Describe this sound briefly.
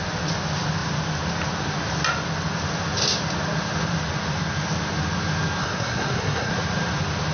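Steady low hum of kitchen equipment with several sharp clanks of metal utensils against cookware.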